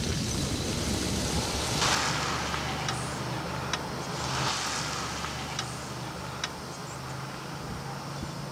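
Outdoor street ambience: a motor vehicle's engine running with a steady low hum that stops near the end, after a gust of wind on the microphone at the start, with a few faint clicks.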